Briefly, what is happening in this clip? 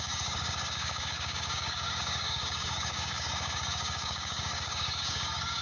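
Engine of a trailer-mounted portable sawmill running steadily.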